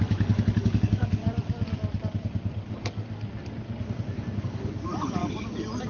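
An engine idling close by, a rapid low throb that is strongest in the first two seconds and then eases, with faint voices near the end.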